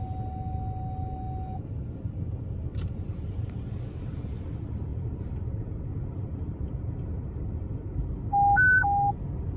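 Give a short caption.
Low engine and road rumble inside a moving Ford's cab.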